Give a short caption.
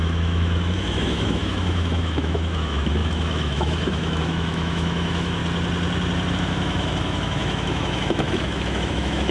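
Four-wheel-drive engines running at low revs, a steady drone whose pitch steps up and down as the throttle is eased on and off while crawling over a rocky track.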